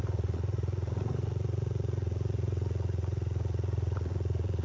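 Motorcycle engine running steadily while riding, loud and close, with an even low pulsing note that holds throughout.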